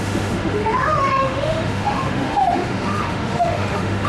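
A young child vocalizing playfully in short rising and falling non-word sounds, over a steady low hum.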